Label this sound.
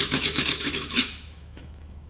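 wood scraping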